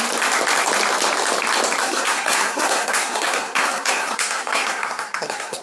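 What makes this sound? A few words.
applause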